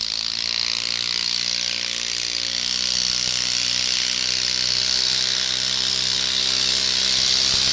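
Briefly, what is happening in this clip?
Garden tractor engine revving up and running flat out under load as it pulls a weight-transfer sled.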